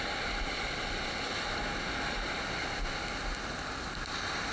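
Ocean surf washing on the beach with wind buffeting the microphone: a steady rush with uneven low thumps, the sharpest about three seconds in, and a few faint ticks a little after four seconds.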